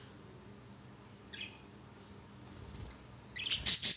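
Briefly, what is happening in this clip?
Budgerigars giving short, high chirps a few times.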